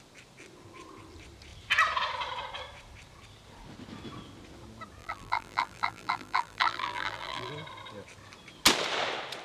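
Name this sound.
wild turkey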